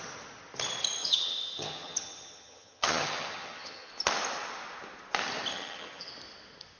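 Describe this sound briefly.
Badminton rackets striking a shuttlecock in rallies.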